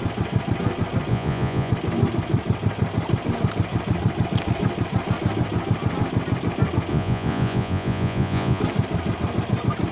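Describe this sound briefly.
Small fishing boat's engine running steadily at a constant speed, with an even, rapid firing beat.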